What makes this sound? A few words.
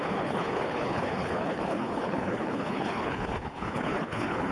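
rushing noise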